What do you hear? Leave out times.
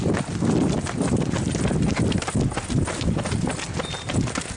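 Two people running on pavement and paving slabs: quick, uneven footfalls keep coming.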